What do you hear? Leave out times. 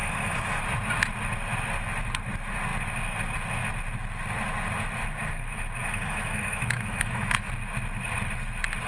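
Car engine running steadily while driving on a sandy dirt track, heard from the bonnet with wind and road noise over it and a few brief knocks from bumps.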